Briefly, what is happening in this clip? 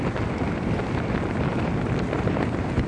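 Steady, loud wind buffeting the microphone, a continuous rumbling rush with no distinct events.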